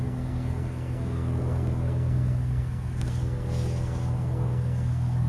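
Steady low mechanical hum at a constant pitch, with a few faint high clicks about three and a half seconds in.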